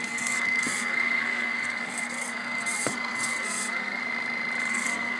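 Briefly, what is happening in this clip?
Small electric motor of a homemade RC boat spinning its propeller at about half throttle in a water-filled cooler: a steady high-pitched whine over the churning water, with short bursts of higher hiss now and then.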